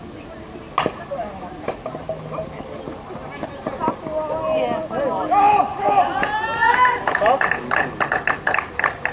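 A single sharp crack of a softball bat hitting the ball about half a second in. Players' voices shouting follow, then a quick run of claps near the end.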